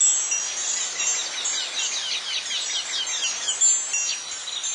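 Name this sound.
wind chime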